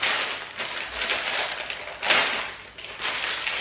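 Thin plastic packaging bag crinkling and rustling in irregular bursts as it is handled and opened to take out a bikini, loudest a little past two seconds in.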